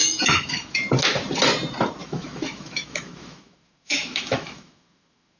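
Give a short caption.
Household objects knocked over by a cat clattering onto the floor.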